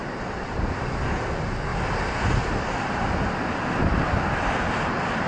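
Rough sea surf breaking and washing onto a beach, a steady rushing noise that swells about one and a half seconds in, with gusts of wind buffeting the microphone.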